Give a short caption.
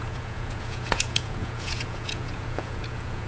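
Beagle gnawing on a knotted rawhide bone: irregular wet crunching and sharp clicks of teeth on the hide.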